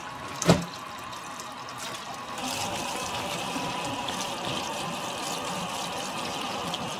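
Tap water running over fresh greens in a plastic colander in a stainless steel sink, with hands turning the leaves under the stream. A single sharp knock about half a second in, and the water grows louder from about two and a half seconds in.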